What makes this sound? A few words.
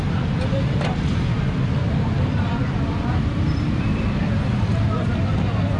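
street ambience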